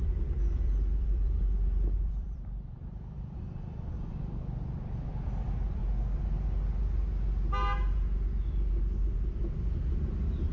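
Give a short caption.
Wind rumbling on the microphone and road noise from a slowly moving vehicle.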